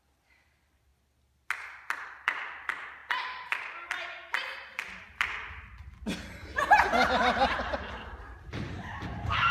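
A steady beat of sharp percussive strikes, about two and a half a second, lasting a few seconds, then performers' voices that grow louder, with a high loud vocal cry near the end.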